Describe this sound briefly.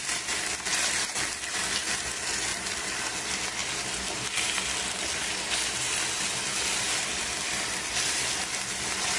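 Chicken wing pieces sizzling and crackling as they fry in a stainless steel pan, with the tongs that turn them tapping and scraping against the pan.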